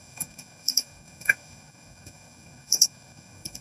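Computer mouse clicks in near silence: two quick double clicks, one about a second in and one about three seconds in, with a fainter single click between them.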